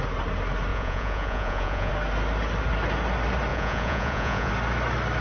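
Side-dump trailer tipping a load of broken rock: a steady rushing rumble of rock pouring and sliding out of the bucket, with the truck's engine running underneath as a low steady hum.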